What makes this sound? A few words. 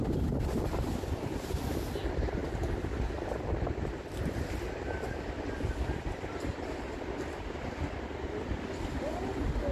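wind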